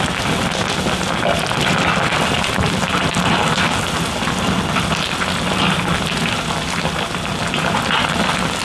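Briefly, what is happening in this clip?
Spicy skate stew (hongeo-jjigae) boiling in a stainless steel pot.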